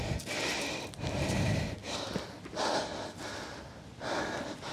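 Person breathing heavily, catching their breath after intense pad work: about four deep breaths, each roughly a second and a half apart.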